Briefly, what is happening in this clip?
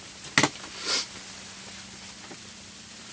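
Steady even hiss of a snowstorm.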